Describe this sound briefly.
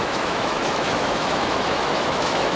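Torrential rain pouring steadily onto a wet concrete alley, a dense, even hiss with no let-up.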